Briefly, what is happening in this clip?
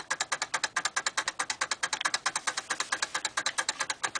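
Nordic Ware Micro-Go-Round wind-up microwave turntable ticking rapidly and evenly as its spring-driven clockwork turns the platter.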